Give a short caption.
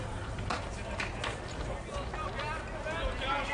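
A baseball struck by the bat.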